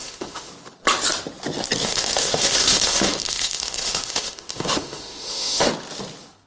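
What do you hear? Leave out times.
Shrink wrap and cardboard tearing as a trading-card hobby box is opened.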